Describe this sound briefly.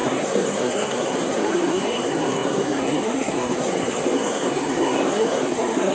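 Waterfall plunging into a rock pool: a steady, unbroken rush of falling water. Over it runs a steady high-pitched cicada drone.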